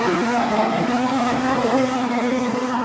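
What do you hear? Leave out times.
Several autocross buggies racing together, their engines revving hard, the pitches rising and falling as they accelerate and shift.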